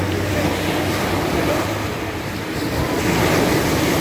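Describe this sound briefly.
Small waves breaking on a pebble beach.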